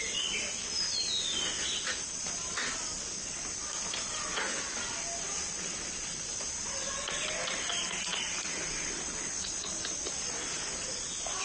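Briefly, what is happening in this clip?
Outdoor ambience: a steady high-pitched insect drone, with birds giving short falling chirps now and then and scattered light clicks.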